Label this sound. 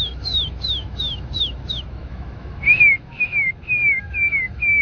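whistle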